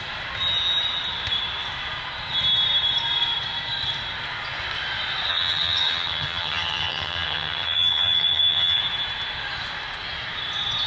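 Indoor volleyball rally on a hardwood court: short high squeaks of athletic shoes and the ball being played. The loudest cluster of squeaks comes about seven and a half to eight and a half seconds in, over a steady murmur of spectators in a large, echoing hall.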